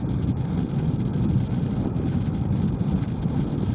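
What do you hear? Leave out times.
Steady low rush of wind on a riding cyclist's camera microphone, mixed with road and traffic noise.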